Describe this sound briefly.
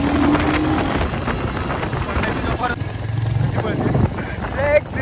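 Royal Enfield motorcycle engine pulling away under a rider and carrying on through traffic.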